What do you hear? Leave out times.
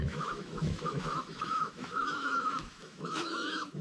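An animal making a string of short, irregular sounds.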